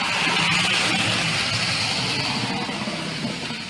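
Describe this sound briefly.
Vintage Lionel O-gauge electric toy train running on its track: a steady running noise of wheels on the rails over a low motor hum.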